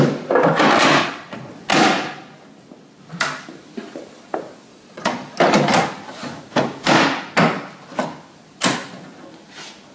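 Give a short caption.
Plastic side panels of a Pitney Bowes DI600 folder inserter being clipped back onto the machine: clusters of sharp clicks, knocks and rattles as the panels are pushed and snapped into place, with single knocks later on.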